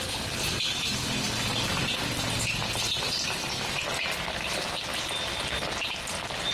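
Raw mutton-mince kababs deep-frying in hot oil in an iron kadai: a steady, dense sizzle full of small pops and crackles.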